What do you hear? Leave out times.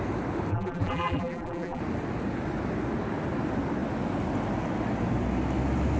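City street traffic: a steady hum of passing cars.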